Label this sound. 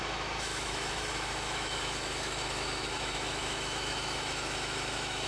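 band sawmill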